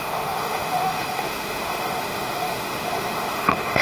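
Steady background noise with a faint hum, broken near the end by one sharp knock and a weaker one just after it.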